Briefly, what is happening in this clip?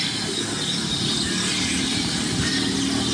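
Birds chirping.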